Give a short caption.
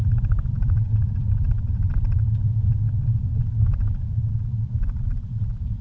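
Steady low rumble of a car's engine and tyres on a paved road, heard from inside the cabin.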